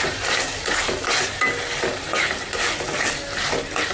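Prawns frying in a thick ghee-and-spice masala in a nonstick pan, stirred with a silicone spatula: a low sizzle under short scraping strokes of the spatula through the pan, about two a second.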